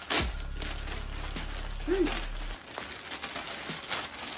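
Clear plastic poly bag crinkling in short, irregular rustles as hands pull it open to get a hoodie out.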